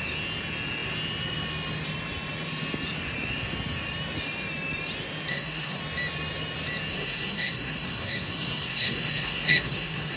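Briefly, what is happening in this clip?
UDI/RC U12S electric micro RC helicopter in flight, its motors and rotors whining steadily, the pitch rising and falling as the throttle changes.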